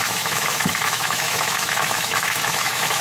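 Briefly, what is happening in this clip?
A whole cornstarch-coated gourami deep-frying in a pot of hot oil: a steady bubbling, crackling sizzle, with a wooden spoon basting the oil over the fish.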